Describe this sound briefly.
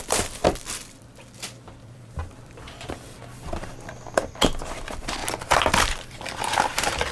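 Plastic wrap and cardboard of a sealed box of trading cards crinkling and tearing as it is ripped open.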